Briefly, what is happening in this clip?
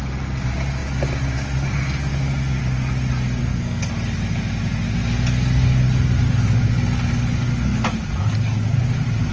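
Off-road Jeep engines working at low speed while rock crawling.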